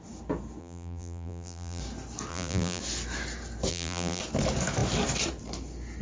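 Cardboard box and foam packing peanuts being handled by hand: quiet at first, then a run of rustles, scrapes and knocks through the second half.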